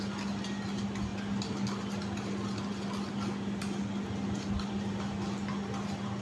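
Metal spoon beating egg batter in a ceramic plate, clicking and scraping against the plate in quick small ticks, over a steady low hum.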